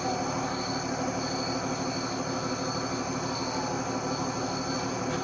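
A steady, unbroken mechanical drone with a low hum and a faint high whine above it, with a few faint falling tones.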